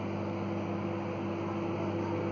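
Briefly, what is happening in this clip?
Kenwood microwave oven running: a steady electrical hum under an even hiss.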